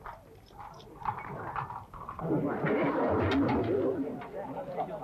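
Horses' hooves clopping at a walk on a paved street, a group of riders moving off together. About two seconds in, a crowd's many overlapping voices swell up over the hoofbeats.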